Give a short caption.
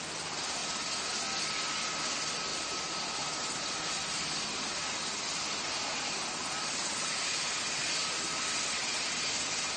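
Helicopter turbine engine running, a steady even rush with a faint thin whine above it.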